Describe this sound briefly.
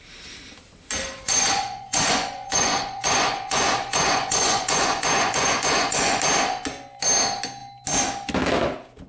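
Hammer beating on a manual hand impact driver set in the corroded, seized screws of a Honda XR100 engine case cover, metal on metal with a ringing note.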